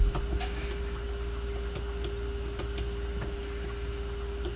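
A few scattered, faint clicks of a computer keyboard and mouse as a value is typed in and entered, over a steady electrical hum.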